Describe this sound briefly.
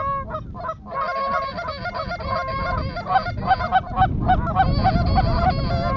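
Rapid, repeated goose honks and clucks run almost without a break, with a few short pauses.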